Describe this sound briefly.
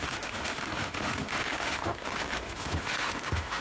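Packing tape being picked at and torn off a cardboard box, with scattered sharp snaps and scrapes as the flaps are worked open.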